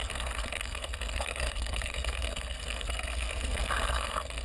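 Mountain bike rolling over a gravel road: tyres crunching on loose stones and the bike rattling, with wind rumbling on the microphone. There is a brief squeak about four seconds in.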